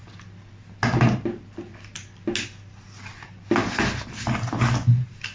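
Handling noises: a coiled plastic air hose and its metal screw fitting rattling and clicking in the hands in several short bursts, as the hose is fitted to a car air compressor that is not running.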